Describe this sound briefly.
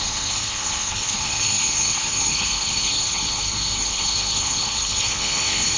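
Small Dremel-type rotary tool spinning a diamond cutting disc through a glass DRO linear scale: a steady high-pitched whine.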